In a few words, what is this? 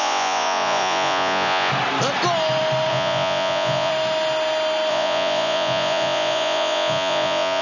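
commentator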